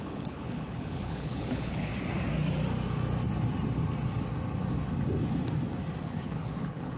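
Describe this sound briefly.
Steady engine and road noise from a slow-moving motor vehicle.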